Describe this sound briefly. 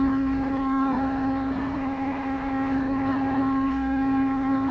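The car ferry's engines drone steadily, a constant-pitched hum with overtones above it, over a rushing background.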